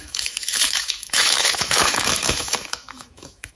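Foil trading card pack wrapper being torn open and crinkled by hand, a dense crackling that stops about two and a half seconds in.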